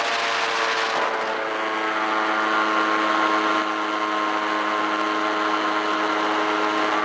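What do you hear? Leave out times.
Airboat engine and propeller running at speed, a loud steady drone.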